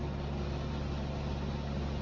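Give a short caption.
Cessna 152's four-cylinder Lycoming engine and propeller running steadily in cruise, heard inside the cockpit as a constant drone.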